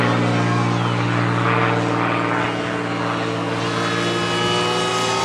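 Electric pusher propeller of a foam RC model L-39 jet, a Scorpion SII 3020 brushless motor turning an 8x8 APC prop, whining steadily in flight, its pitch creeping up toward the end.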